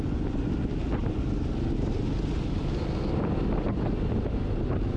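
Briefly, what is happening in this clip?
Yamaha NMAX scooter's single-cylinder engine running under way, its note shifting as the rider changes speed, with wind rushing over the action camera's microphone.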